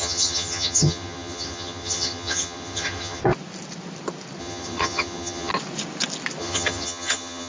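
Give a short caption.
A metal spoon stirring rice and toppings in a large ceramic bowl: soft scraping and squishing of the food.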